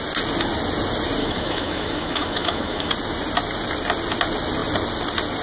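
Small screwdriver turning screws into a Roomba 550's plastic brush gearbox housing: faint scattered clicks and ticks, the sharpest about half a second in, over quiet room tone.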